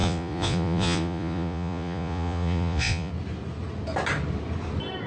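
A metal spoon clinking and scraping against a ceramic plate as ginger-garlic paste is scraped off into a pot. There are several sharp clinks, the loudest about three seconds in and a quick pair just after four seconds.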